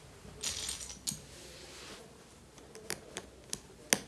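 Lego pieces clicking as a flat plastic tile is pressed onto a small brick assembly: a brief rustle about a second in, then a few faint, sharp plastic clicks, the loudest near the end.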